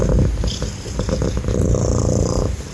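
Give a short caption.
A cat purring softly while being stroked.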